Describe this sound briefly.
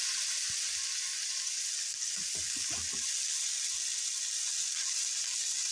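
Oil sizzling steadily as chopped greens fry in a nonstick kadhai.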